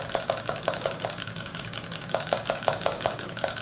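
Small metal whisk stirring liquid in a glass beaker, ticking lightly and quickly against the glass, several times a second with a short pause in the middle.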